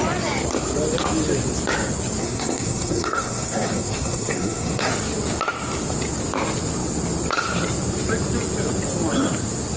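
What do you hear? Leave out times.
Pickleball paddles striking a plastic ball in a doubles rally.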